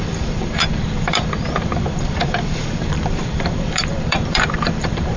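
Wheel spanner clinking on a car's lug nuts as they are fitted and turned tight: scattered sharp metallic clicks, with a quick cluster about four seconds in, over a steady low hum.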